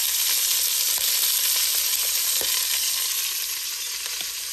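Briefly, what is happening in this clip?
Chicken legs and chopped bacon sizzling steadily as they brown in hot butter and olive oil, with a few sharp clicks and pops scattered through.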